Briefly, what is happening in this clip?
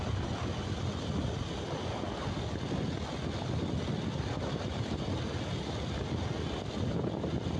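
Wind noise on the microphone of a moving motorcycle, with the bike's engine and road noise underneath, holding steady.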